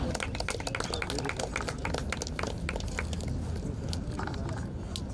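Voices briefly at the start, then a run of sharp irregular clicks or taps, several a second for about three seconds, thinning out after that, over a low steady outdoor background.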